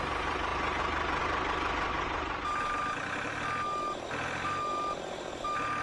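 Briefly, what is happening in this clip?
A loud rushing noise.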